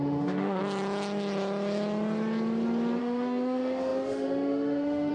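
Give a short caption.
Hyundai GT300 race cars (Genesis Coupe 3.8 naturally aspirated and Veloster N 2.0 turbo) running hard on track. The engine notes climb steadily and drop back at each upshift, several times over.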